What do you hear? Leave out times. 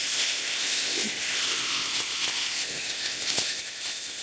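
Mixed vegetables stir-frying in hot oil in a skillet, stirred with a wooden spoon.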